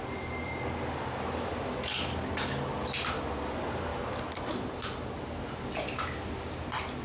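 A sphynx cat's paws splashing in shallow water in a plastic basin as it climbs in and wades, in about eight short separate splashes starting about two seconds in.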